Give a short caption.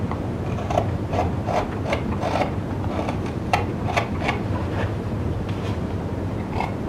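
Knife shaving raw birch by hand: a run of short, crisp slicing cuts, irregular and grouped in clusters with brief pauses between them.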